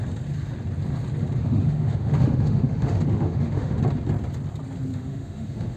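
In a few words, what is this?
car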